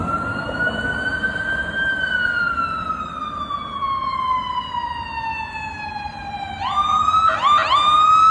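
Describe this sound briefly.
Fire truck sirens wailing in slow rising and falling sweeps, heard over several passes.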